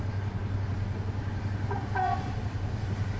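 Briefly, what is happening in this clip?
Steady low rumble and running noise of a moving passenger train, heard from inside the carriage.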